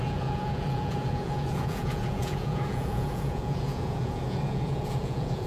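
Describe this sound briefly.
Electric light-rail train heard from inside the car as it slows along a station platform.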